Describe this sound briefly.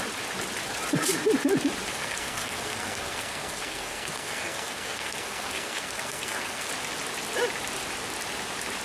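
Steady rain falling on wet, puddled tarmac.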